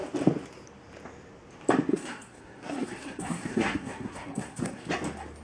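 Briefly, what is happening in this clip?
Jack Russell terrier whimpering in short, irregular bursts amid scuffling, the excited whining of a dog soliciting play.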